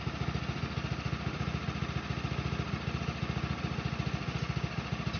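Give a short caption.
Two-stage snowblower's small single-cylinder engine running steadily.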